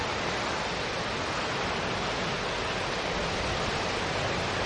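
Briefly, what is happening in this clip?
Steady rushing of ocean surf breaking along the beach, an even wash of noise without pause.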